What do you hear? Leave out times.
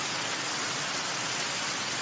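A waterfall: a steady, even rush of falling water, bright and hissy rather than deep, with little low rumble and no change throughout.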